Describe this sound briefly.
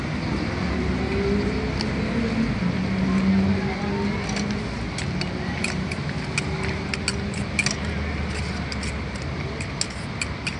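Steady road-traffic rumble.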